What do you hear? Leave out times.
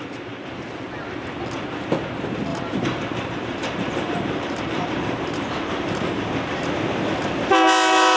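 Diesel-hauled freight train approaching and passing close by.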